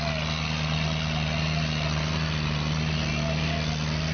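Diesel tractor engine running loud and steady at constant speed, under heavy load as it drags a weighted harrow frame through deep sand.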